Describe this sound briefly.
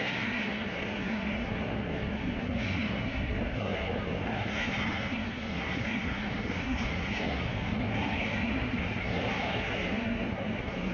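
Steady rumbling ambience of an indoor ice rink during a hockey game, with a constant low hum running under it and a hissy scraping that swells now and then, as from skates on the ice.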